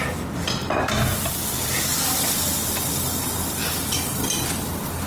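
Large stuffed paratha flipped on a hot tawa with a spatula: one sharp knock about a second in as it turns over, then a steady sizzle as the butter-brushed side fries on the high flame.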